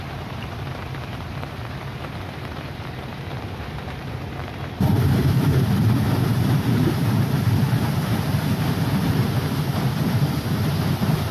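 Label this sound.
water outflow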